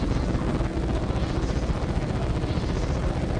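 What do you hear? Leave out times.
Sound-design soundscape: a loud, dense rumbling noise that runs on steadily.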